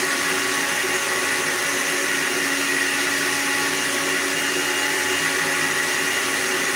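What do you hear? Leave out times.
Philips countertop blender running steadily at an even speed, blending watermelon and ginger with lemon juice and a little water into a juice.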